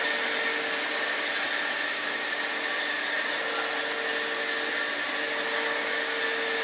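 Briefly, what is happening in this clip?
Industrial metal-cutting band saw running: a steady mechanical whir with a hum that drops out briefly a few times and a high whine.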